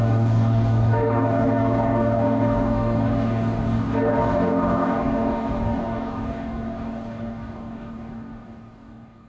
Recorded the Bells from the Minster of Ulm
Ulm, Germany, 16 November 2012, ~22:00